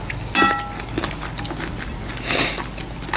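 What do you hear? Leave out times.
Close-miked eating sounds of two people eating amala (brown fufu) with ogbono soup and assorted meat by hand: irregular wet chewing clicks and smacks, with a couple of sharper, louder snaps in the latter half.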